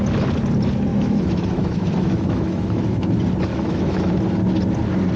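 Vehicle engine running steadily, heard from inside the vehicle, with road and wind noise; its note shifts slightly lower about one and a half seconds in.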